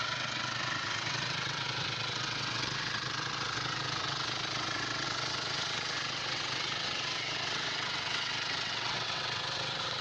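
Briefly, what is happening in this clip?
Diesel engine of a walk-behind power tiller running steadily under load, with a fast, even chugging. Its rotary tines are churning dry, stony soil.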